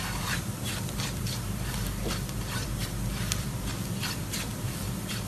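A spatula scraping and stirring sautéed chopped onions around a granite-coated nonstick frying pan, in short irregular strokes about two or three a second.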